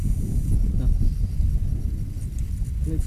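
Wind buffeting an action camera's microphone: a dense, uneven rumbling noise, with a few spoken words near the end.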